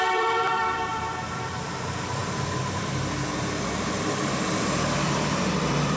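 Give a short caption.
A 1986 Oldsmobile Cutlass 442's 307 V8 running as the car drives up, growing louder.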